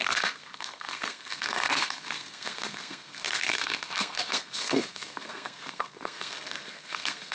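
Plastic bubble wrap crinkling and rustling in irregular bursts as it is handled and pulled off a boxed toy.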